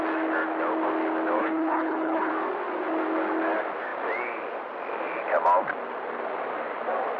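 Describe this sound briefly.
A shortwave radio receiver plays band noise with faint, unintelligible voices and whistling tones drifting in and out.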